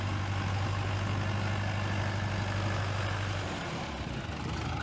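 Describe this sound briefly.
1990 John Deere 2355's 3.9 L four-cylinder diesel engine running steadily at idle.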